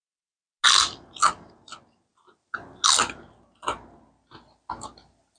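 Close-up crunching of a crisp cracker being bitten and chewed: two loud bites about two seconds apart, each followed by several smaller crunches as it is chewed.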